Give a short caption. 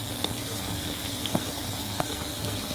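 Chicken karaage deep-frying in oil in a mess tin: a steady sizzle with scattered small pops, the chicken nearly cooked.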